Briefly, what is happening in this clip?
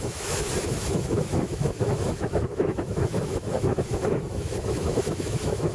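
Strong wind buffeting the microphone over the rush of breaking surf, loud and gusting unevenly, in a 25-knot westerly.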